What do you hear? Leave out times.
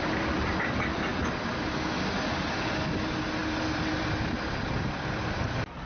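Bombardier Flexity 2 tram running in on street track and passing close by, with a steady electric hum and a higher whine that is strongest as it goes past, over constant traffic noise.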